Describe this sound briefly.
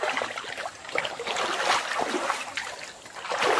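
Pond water splashing and sloshing in irregular bursts.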